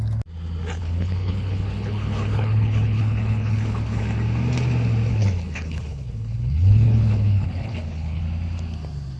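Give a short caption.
Land Rover Discovery 2 engine running at low speed as the truck crawls over rock.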